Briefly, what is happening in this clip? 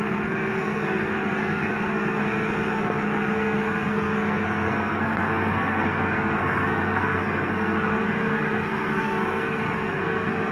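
Hitachi Zaxis 200 hydraulic excavator's diesel engine running steadily as the machine swings and works its boom and bucket.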